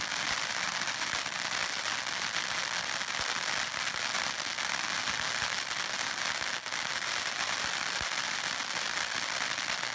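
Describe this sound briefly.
Kylin King 'Bees Escaping' firework fountain spraying sparks with a dense, steady crackling hiss.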